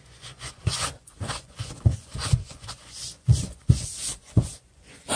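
Irregular soft rubbing and rustling with light knocks as a paper towel wipes lime scale off the faucet body.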